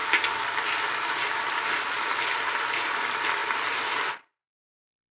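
Chicken and onion sizzling in olive oil in a Moulinex Cookeo multicooker on its browning setting: a steady frying hiss with a few faint clicks. It cuts off suddenly to silence about four seconds in.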